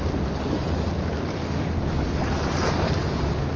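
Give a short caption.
Large motor yacht running at planing speed: a steady low engine drone mixed with the rushing spray of its bow wave and wake, with wind on the microphone.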